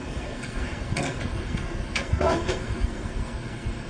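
Handling sounds as a wig is fitted onto a plush puppet: soft rustles and small clicks, with one louder brief rustle or bump about two and a half seconds in.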